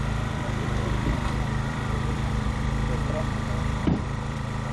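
Small petrol engine of a hydraulic rescue-tool power unit running steadily, with one sharp crack about four seconds in as the tool works on the car's body.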